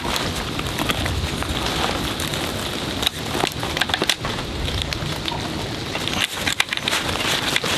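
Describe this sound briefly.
Canvas yurt wall being handled against a wooden door-frame post.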